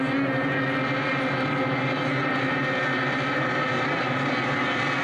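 500cc modified two-stroke racing outboard engines on several hydroplanes running together in a race, a loud steady blend of engine notes that drifts slightly in pitch.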